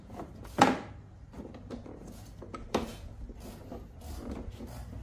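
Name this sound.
power driver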